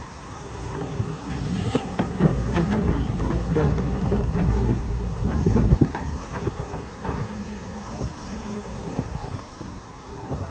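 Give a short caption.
A tracked excavator's diesel engine working under load.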